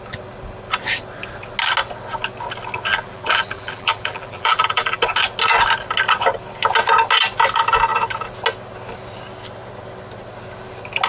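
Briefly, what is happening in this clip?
Clicks, taps and rattles of a fragrance dispenser's hard plastic casing and small internal parts being handled and worked apart by hand.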